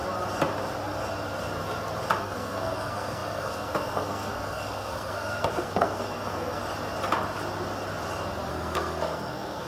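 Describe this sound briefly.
Automatic flip-cap assembly machine running.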